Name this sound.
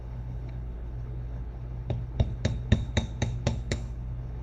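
hammer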